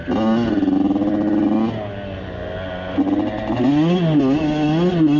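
Two-stroke off-road engine under way, revving with the throttle: a high held rev for about a second and a half, a drop to a lower pitch about two seconds in, then several quick rises and falls in pitch toward the end.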